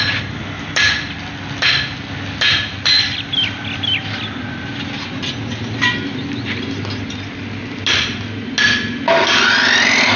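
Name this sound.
cut-off saw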